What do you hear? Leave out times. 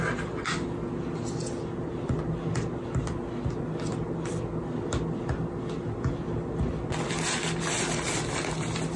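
Sharp clicks and taps of a metal fork against a plastic yogurt tub and lid as the yogurt is scraped and the tub opened and handled on a table.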